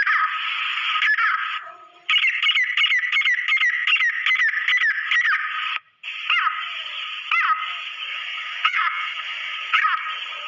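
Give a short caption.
Female grey francolin calling, first in a quick run of short notes that fall in pitch.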